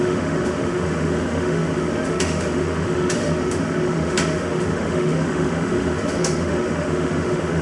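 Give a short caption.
Metal spatula and tongs clinking and scraping against a stainless steel wok as rice vermicelli is stir-fried, with scattered irregular clinks over a steady hum with a low held tone.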